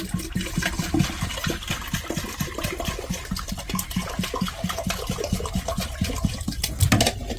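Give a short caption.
Water dripping and pattering in many small, irregular taps, typical of rain drops falling on a surface.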